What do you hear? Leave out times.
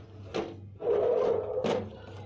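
Gas-stove burner parts being handled and rubbed: several short knocks and scrapes.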